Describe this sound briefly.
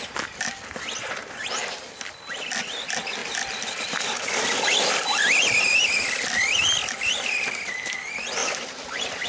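Arrma Senton 3S BLX RC short-course truck driving hard: the whine of its brushless motor and gears rises and falls in pitch as the throttle is worked. Under it is the noisy crunch and spatter of the tyres on wet dirt.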